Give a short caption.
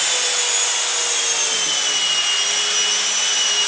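Power drywall sander with a vacuum attachment running while sanding dried joint compound on sheetrock, its motor giving a steady high whine over the rush of the vacuum.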